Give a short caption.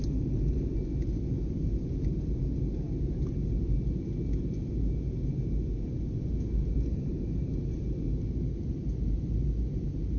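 Steady low rumble of an Airbus A320-family airliner's cabin in flight, engine and airflow noise heard from a window seat, with a few faint ticks.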